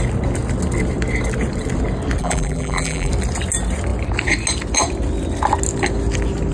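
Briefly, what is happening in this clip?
One-month-old puppies chewing and lapping food from a shared bowl, with scattered clicks against the bowl, a few sharper clicks, and some brief high squeaks.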